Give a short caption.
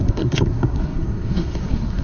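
Wind buffeting the microphone in a steady low rumble, with scattered light clicks and knocks from the push pole being staked into the bottom and a fishing rod being picked up aboard a small round plastic skiff.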